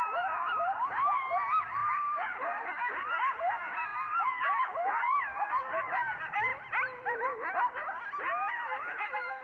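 A group of coyotes yipping and howling together: many overlapping high calls that slide up and down in pitch without a break.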